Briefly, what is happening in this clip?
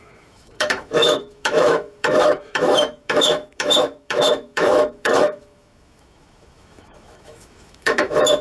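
Fine hand file stroked back and forth across the steel tip of a flat-blade screwdriver held in a vise, squaring off its rounded-down end.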